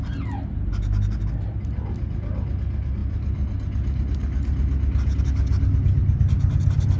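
Scratch-off lottery ticket being scratched with a handheld scraper: short dry scraping strokes over the card's coating, over a low rumble that grows louder toward the end.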